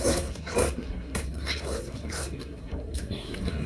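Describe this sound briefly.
Close-up eating sounds.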